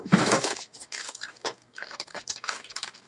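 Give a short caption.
Cardboard box and a plastic-sleeved instruction manual being handled. Irregular crinkling, rustling and scraping.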